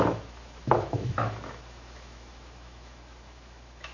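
Knocks and clacks of a .410 bolt-action shotgun being handled during reassembly, its wooden stock and steel receiver knocking together. There are two quick clusters in the first two seconds, then a single light click near the end.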